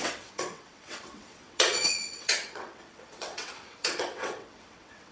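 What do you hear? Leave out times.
Metal hand tools, pliers and a spanner, clinking and knocking against the steel lower mount of a moped's rear shock absorber as its bolt is fitted. A string of sharp metallic clinks at uneven intervals.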